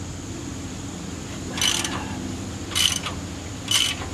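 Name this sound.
ratchet wrench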